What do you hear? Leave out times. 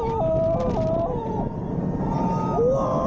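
Roller coaster riders screaming, several voices wavering and sliding in pitch, over heavy wind rumble on the camera's microphone.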